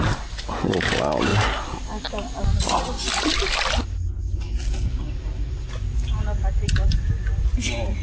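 Water sloshing and lapping against a small boat's hull, under indistinct voices and a low steady rumble.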